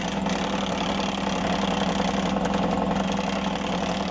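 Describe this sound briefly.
An engine running steadily at an even idle.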